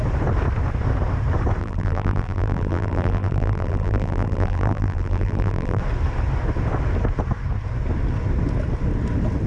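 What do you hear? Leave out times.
Loud, steady wind buffeting on the microphone of a camera riding along on a bicycle at speed, heaviest in the low rumble.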